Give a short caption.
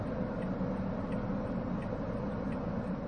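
Steady noise of a running vehicle: a constant low hum with a higher drone above it, unchanging in level.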